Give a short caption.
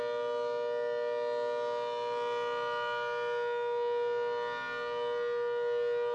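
ACA Hurricane MKII rotating outdoor warning siren sounding a steady alert signal, a continuous two-note chord that swells and fades slightly as the horn turns.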